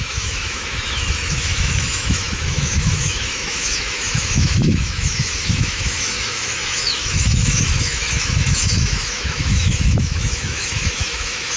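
A large flock of common starlings chattering and whistling in a dense, continuous chorus of overlapping calls. Low rushing gusts come and go every few seconds, strongest about halfway through.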